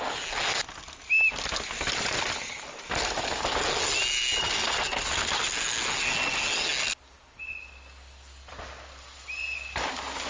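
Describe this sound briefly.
Downhill mountain bikes tearing over rough dirt and rock: tyres crunching and skidding.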